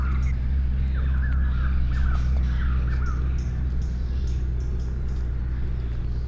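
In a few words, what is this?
bird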